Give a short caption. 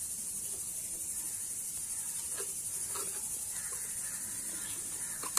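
Steady high-pitched drone of insects.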